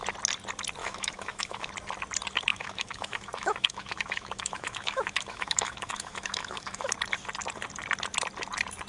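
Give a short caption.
Several dogs lapping milk, a quick continuous run of wet tongue clicks.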